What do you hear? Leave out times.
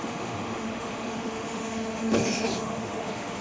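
Small portable concrete pump running steadily.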